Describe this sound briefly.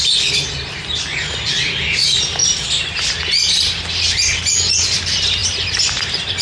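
A chorus of small birds chirping and twittering without a break, made up of many short, high notes.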